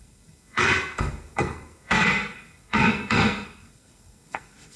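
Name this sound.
clutch cover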